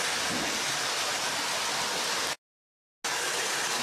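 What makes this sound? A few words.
model train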